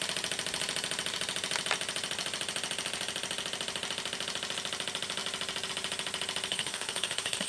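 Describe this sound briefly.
Märklin toy steam donkey engine running steadily under steam, with a fast, even mechanical beat from its cylinder and crank.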